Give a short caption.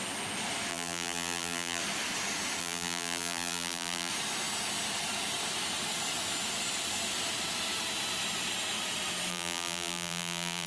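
Boeing 737-800's CFM56 jet engines running at idle at close range, a loud steady rush with a faint high whine.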